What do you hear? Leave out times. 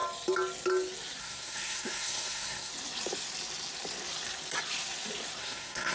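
Pork curry sizzling in a steel wok while a metal spoon stirs and scrapes it, with many sharp knocks of the spoon against the pan.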